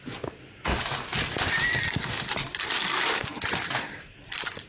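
Plastic cat-treat package crinkling and crackling as it is handled and opened, starting suddenly about a second in.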